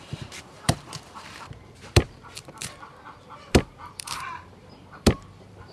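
Kitchen knife chopping through a corn cob onto a wooden cutting board: four sharp chops about a second and a half apart, with lighter knife taps between them and a quick run of small knocks near the end.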